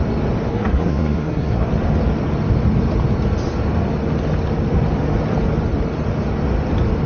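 Sea-Doo jet ski engine running steadily at low speed, a constant low hum with no changes in pitch.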